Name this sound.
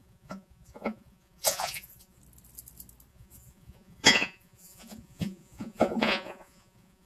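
dishes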